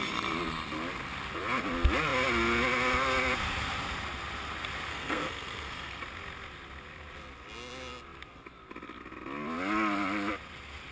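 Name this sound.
dirt bike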